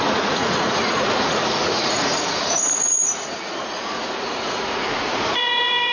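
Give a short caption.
Train running noise.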